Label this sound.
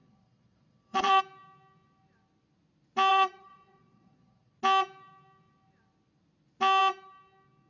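vehicle horn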